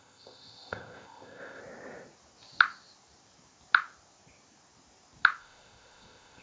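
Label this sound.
phone touchscreen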